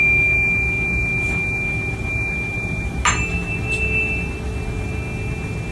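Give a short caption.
Tuning forks ringing: a clear, steady high tone rings on.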